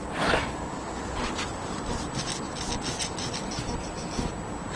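Antique Willcox & Gibbs chain-stitch sewing machine's mechanism giving a run of light, uneven ticks as its handwheel is turned by hand, with a soft swish about half a second in and another near the end.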